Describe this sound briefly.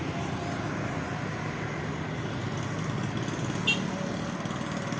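Road traffic on a divided avenue: a steady hum of passing cars and motorcycles.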